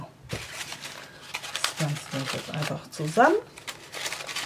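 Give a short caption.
Thin coffee-filter paper crinkling and rustling in a long, irregular run of small crackles as it is pinched and gathered into petals by hand.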